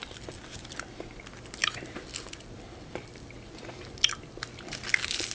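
Close-up chewing of a Lindor chocolate truffle, with soft scattered mouth clicks. From about five seconds in, a foil wrapper crinkles as the next truffle is unwrapped.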